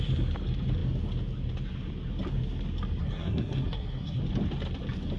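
Inside the cabin of a manual Suzuki car rolling slowly in first gear: the engine runs with a steady low drone under tyre rumble from the rough ground, with a few faint ticks.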